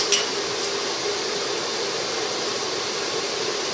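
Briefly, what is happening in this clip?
Steady fan hum and hiss.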